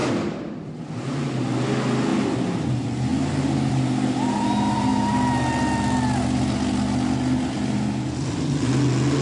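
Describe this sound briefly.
Monster truck engine revving hard at high throttle. The revs drop off and come back up several times.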